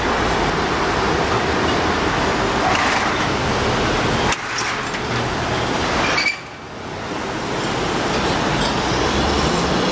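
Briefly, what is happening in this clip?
Steady city street traffic noise from passing cars and vans.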